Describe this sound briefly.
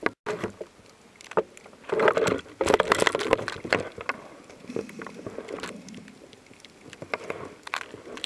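Water sounds picked up by a camera held underwater in shallow sea: constant clicking and crackling.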